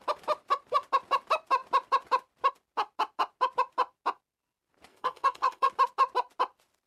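Chickens clucking in quick runs of short clucks, about five a second, in three bouts with short pauses between them; the clucking stops shortly before the end.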